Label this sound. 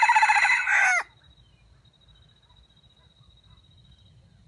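rooster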